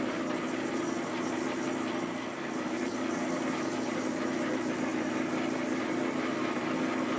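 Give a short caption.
A few knocks.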